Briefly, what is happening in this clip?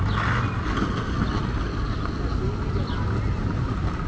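Steady outdoor city-park ambience: a low rumble like distant traffic, with faint voices in the background.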